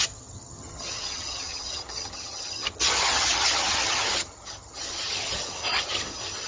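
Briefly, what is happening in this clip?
Compressed-air paint spray gun hissing in three short blasts.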